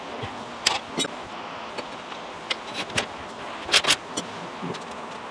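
Scattered sharp metallic clinks of a wrench working the fittings on a skid steer's auxiliary hydraulic coupler block, with the loudest pair about three and a half seconds in.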